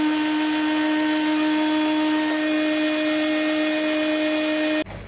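Heat gun running steadily while heating a single lithium battery cell: a constant motor hum over a hiss of blown air. It cuts off suddenly about five seconds in.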